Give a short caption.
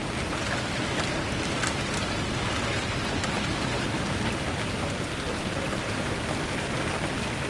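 Hurricane Sandy's wind and rain, heard through an open window screen: a steady rushing hiss of rain with wind noise, and a couple of faint sharp ticks.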